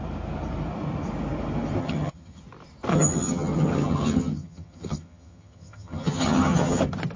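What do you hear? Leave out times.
VW Caddy Mk3 sliding side door being worked on its worn-out lower runner: a sharp clunk.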